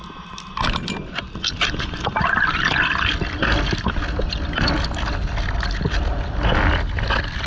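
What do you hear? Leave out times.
Underwater water noise heard through a diving camera's housing.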